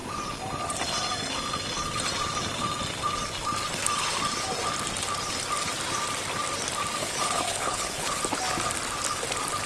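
Chhana (cottage-cheese) balls frying in hot white oil in a kadai: a steady crackling sizzle. A short high peep repeats steadily, about three times a second.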